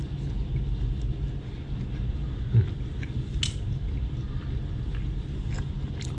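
A man chewing a mouthful of soft roti gambung bread roll, with scattered faint mouth clicks over a steady low hum. One brief thump about two and a half seconds in.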